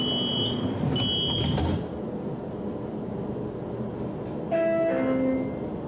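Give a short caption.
Light-rail car standing at a platform with its equipment humming steadily.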